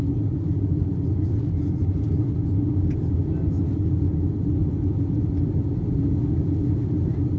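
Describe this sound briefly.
Cabin noise inside an Airbus A320 climbing after takeoff: a steady low rumble from the engines and airflow, with a steady hum on top.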